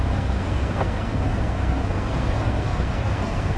late aftrenoon sea, Novigrad - while reading, silently